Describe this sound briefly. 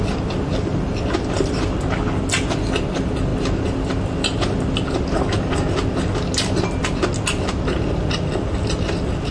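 A person chewing and smacking softly while eating fried rice by hand, with many scattered small clicks over a steady low hum.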